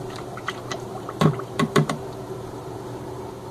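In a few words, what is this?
pouring sugar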